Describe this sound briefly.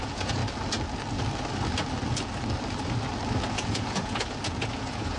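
Large hailstones, 1.25 inches and more, falling with heavy rain: a steady loud rush of rain with many sharp cracks of individual stones striking.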